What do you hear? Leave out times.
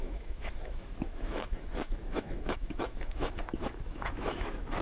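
Powder-coated shaved ice crunching between the teeth in a rapid run of sharp, crisp crunches.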